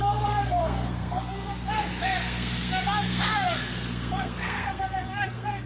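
A diesel semi-truck pulling a trailer passes close by, its engine drone steady, with a steady high whine above it. Over it a man's voice preaches loudly in short phrases, half drowned by the truck.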